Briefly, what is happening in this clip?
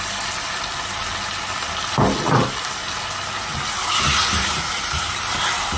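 Raw chicken pieces sizzling in hot oil in a saucepan, the sizzle starting suddenly as the chicken goes in and staying steady while it is stirred with a silicone spatula.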